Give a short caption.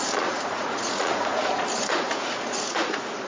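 Metal hand tools clinking and a hand ratchet clicking in short runs as a puller tool is bolted onto the crankshaft harmonic balancer. The clicks and knocks come irregularly.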